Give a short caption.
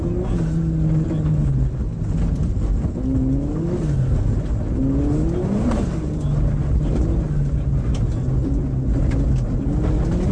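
VW Golf rally car's engine heard from inside the cabin, revving up and down through gear changes on a gravel stage, with stones and grit clicking against the underside.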